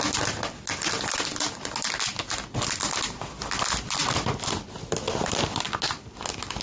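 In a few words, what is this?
plastic wrapping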